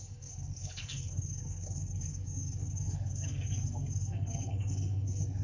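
An insect's high, pulsing trill repeats about twice a second over a steady low hum that slowly grows louder. A couple of short bird calls come in, about half a second in and again past the middle.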